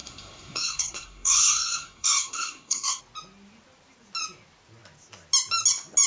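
A puppy chewing a squeaky dog toy, the squeaker going off in quick runs of short high squeaks, with a lull about halfway through.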